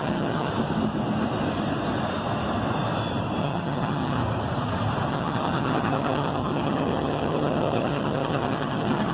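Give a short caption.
Intermodal freight train cars rolling past, with the steady rumble and clatter of steel wheels on rail.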